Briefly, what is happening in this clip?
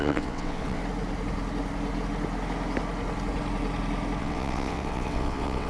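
Kawasaki KZ1000's air-cooled inline-four idling steadily.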